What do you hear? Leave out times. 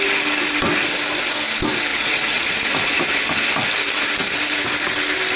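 Carrots sizzling in a hot nonstick frying pan in a stir-fry sauce, a steady hiss. A wooden spoon stirs and knocks against the pan.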